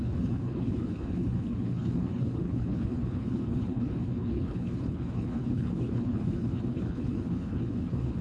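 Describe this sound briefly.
Steady low rumble of an Airbus A380's Rolls-Royce Trent 900 jet engines and the rush of air, heard inside the passenger cabin in flight.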